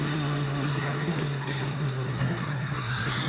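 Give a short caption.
Snowmobile engine running at a steady pitch under wind noise.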